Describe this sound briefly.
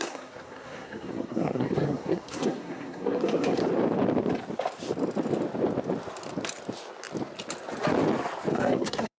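BMX bike tyres rolling on skatepark concrete, with a few sharp knocks of bikes landing and hitting ramp edges, over people talking in the background.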